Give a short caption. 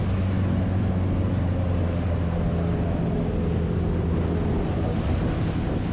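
Outboard motor running steadily at speed on a small Bass Tracker jon boat, with wind buffeting the microphone and the hull slapping and splashing through choppy water and wakes.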